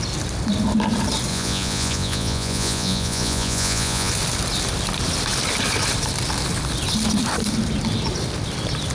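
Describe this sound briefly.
Outdoor ambience of small birds chirping repeatedly.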